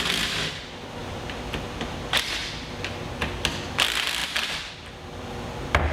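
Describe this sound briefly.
Cordless drill running in several short bursts as it backs out the bolts holding a clutch tool on a Polaris RZR engine, with sharp clicks of metal parts being handled.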